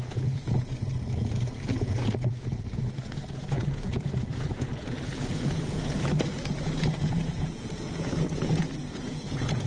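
Mountain bike ride noise: tyres rolling over leaf-covered dirt singletrack, with frequent small clicks and rattles from the bike, over a steady low hum.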